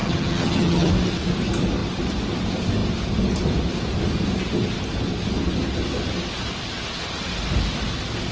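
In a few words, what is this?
thunderstorm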